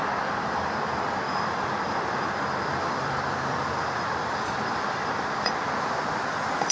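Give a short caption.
Steady background hiss.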